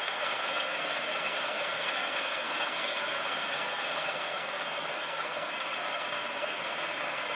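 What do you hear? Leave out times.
A 5-spindle Davenport automatic screw machine running, cutting 1/2-20 alloy steel socket set screws under a flood of cutting oil. It makes a steady machine noise with several high, steady whining tones over it.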